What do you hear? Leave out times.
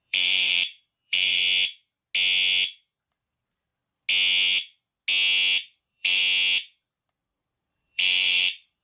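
Siemens UMMT-MCS multi-tone fire alarm horn sounding the Code 3 temporal pattern, the standard fire evacuation signal.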